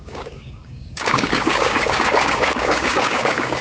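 Muddy water splashing and sloshing in a basin as a plastic toy truck is swished and scrubbed in it. The splashing starts suddenly about half a second in and then keeps going.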